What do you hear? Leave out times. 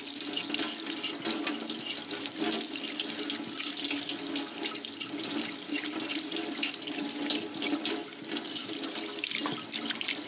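Kitchen tap running, its stream splashing over root ginger held under it and into a stainless steel sink.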